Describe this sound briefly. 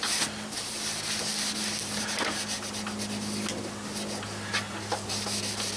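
Cloth rag rubbing and buffing a plastic car headlight lens: continuous scratchy rubbing with scattered small clicks. The rag is damp with carburetor cleaner, which softens the oxidised plastic so the buffing smooths and clears the lens.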